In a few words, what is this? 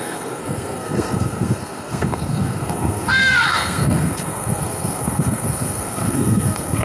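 bird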